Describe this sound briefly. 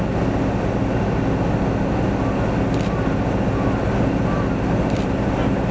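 Steady, loud low engine drone with a constant hum, and scattered sharp clicks over it.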